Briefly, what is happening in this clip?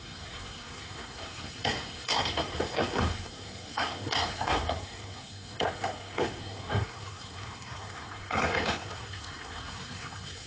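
Dishes washed by hand at a kitchen sink.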